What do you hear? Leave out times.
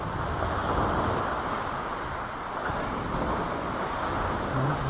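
Sea waves breaking on the shore.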